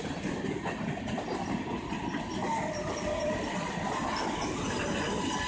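Freight train cars rolling past close by, with a steady rumble and clatter of wheels on the rails. A thin, steady high tone comes in about five seconds in.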